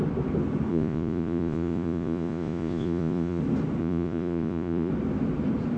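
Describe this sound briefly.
Kintetsu limited express electric train heard from inside the car as it pulls away from a station: a motor whine that starts low and climbs steadily in pitch as the train gathers speed, over the constant rumble of the running gear.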